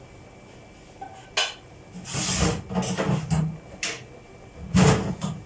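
Kitchenware clattering off-camera: a few sharp knocks and clinks, a longer stretch of clatter about two seconds in, and a louder knock about five seconds in.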